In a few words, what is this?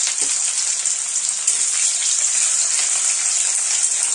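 frying food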